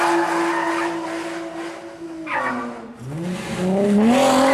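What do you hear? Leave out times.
Sports car engines accelerating hard.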